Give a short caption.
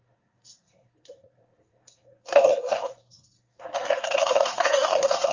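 Trading cards being handled and sorted on a table close to the microphone.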